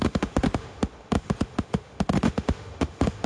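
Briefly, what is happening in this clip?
A continuous barrage of ground-launched sky-shot fireworks.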